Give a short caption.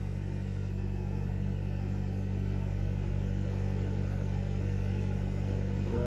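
Tugboat's diesel engine running steadily, a low even drone heard from the deck.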